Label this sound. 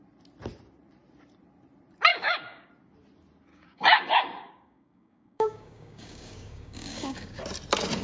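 dog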